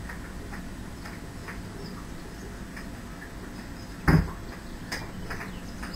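Juggling balls landing in the hands with soft ticks in a steady rhythm, and one sharp thump about four seconds in.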